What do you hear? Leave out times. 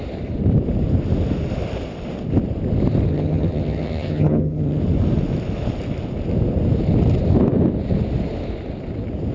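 Wind buffeting a skier's body-worn camera microphone at speed, mixed with ski edges scraping on hard-packed glacier snow.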